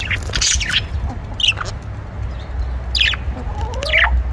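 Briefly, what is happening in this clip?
Pet budgerigars chirping.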